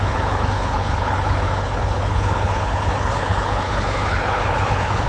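Steady low rumble with an even hiss above it: background road traffic noise.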